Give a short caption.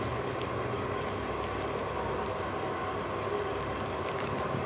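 Fingers squishing boiled rice into runny dal on a steel plate: faint wet squelching with scattered small clicks over a steady low background hum.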